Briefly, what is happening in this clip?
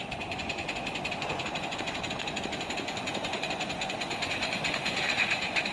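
Aster Krauss 0-4-0 gauge 1 live steam locomotive, gas fired, running with a rapid, even patter of exhaust beats and a steady steam hiss.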